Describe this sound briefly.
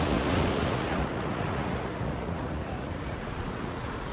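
Pacific Ocean surf breaking and washing up the beach.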